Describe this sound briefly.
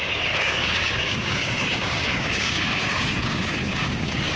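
De Havilland Dash 8 turboprop engines and propellers in flight, a steady drone with a strong hiss.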